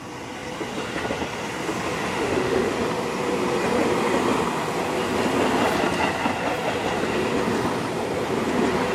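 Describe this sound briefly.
Seibu 20000 series electric multiple-unit train passing close by as it pulls out of a station: steady rolling of wheels on rail with clicks over the rail joints.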